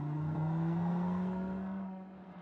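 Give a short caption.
Audi RS 3's turbocharged 2.5-litre five-cylinder engine accelerating hard, its pitch rising and dropping at upshifts.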